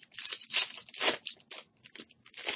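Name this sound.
foil wrapper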